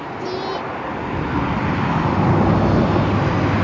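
A car passing on the street, its engine and tyre rumble growing steadily louder as it approaches.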